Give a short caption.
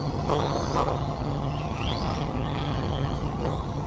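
Electric radio-controlled cars lapping a track, their motors whining up and falling back in pitch again and again as they accelerate and brake, over a steady rush of noise.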